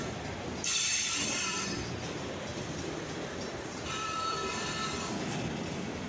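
Freight train cars rolling past close by, from lumber-loaded centerbeam flatcars to empty flatcars, with a steady heavy rumble of wheels on rail. A high-pitched wheel squeal rises about half a second in and again about three and a half seconds in.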